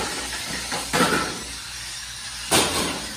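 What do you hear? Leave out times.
A VEX competition robot driving across the field, its motors and wheels making a steady whirring hiss.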